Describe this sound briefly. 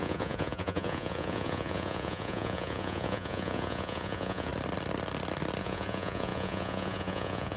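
Top Fuel nitro drag motorcycle engine idling loud and steady.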